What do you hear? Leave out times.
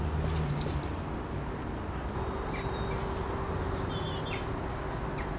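Outdoor background noise with a steady low hum and a few short, faint bird chirps.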